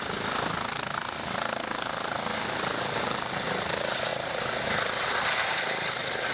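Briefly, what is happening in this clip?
Eurocopter EC135 air ambulance helicopter lifting off and climbing away overhead: loud, steady rotor noise with a high, steady whine above it.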